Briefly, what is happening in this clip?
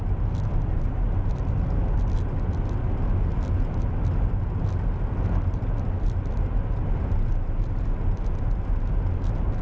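Steady low rumble of a car at highway speed, heard inside the cabin: tyre, engine and wind noise.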